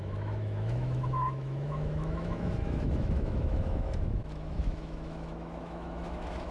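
Golen 4.6-litre stroker inline-six in a Jeep Wrangler LJ accelerating, heard from inside the cab: the engine note climbs for about three seconds, then it drops to a steady lower drone from about four and a half seconds in.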